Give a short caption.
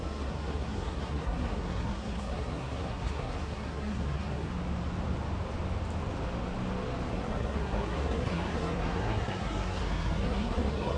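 Rainy street ambience.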